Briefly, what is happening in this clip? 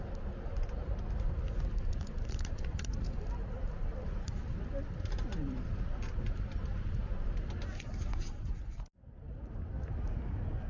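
Outdoor ambience picked up by a walking handheld camera.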